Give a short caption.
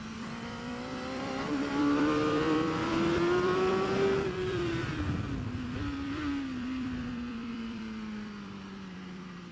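BMW S1000RR's 999 cc inline-four engine revving hard through the gears and dropping back on braking for the corners, several times over.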